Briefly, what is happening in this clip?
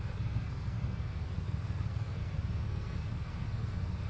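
Four-wheel-drive vehicle's engine running at low revs, a steady low hum.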